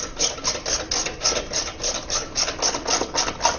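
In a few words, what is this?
ratchet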